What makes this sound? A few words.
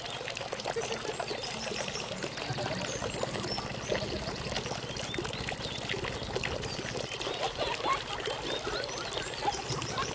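water pouring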